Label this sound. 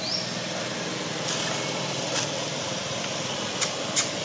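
ambient noise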